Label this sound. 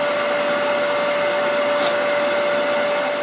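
wood lathe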